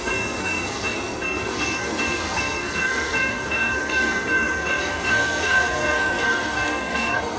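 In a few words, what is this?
freight train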